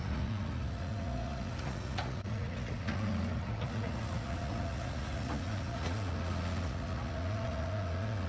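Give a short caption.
Kobelco SK60-1 crawler excavator's diesel engine running steadily.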